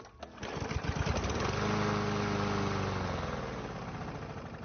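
Briggs & Stratton lawn mower engine starting up and running. Its pitch sags slightly after a couple of seconds and the sound eases off toward the end.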